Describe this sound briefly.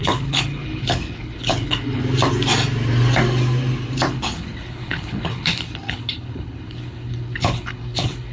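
Kitchen knife chopping on a cutting board.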